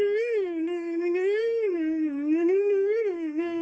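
A person humming one long unbroken line, the pitch sliding slowly up and down.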